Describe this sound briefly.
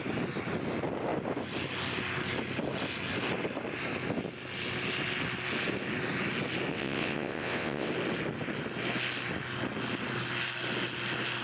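Farm tractor's diesel engine running hard under full load, pulling a weight-transfer sled in a tractor pull.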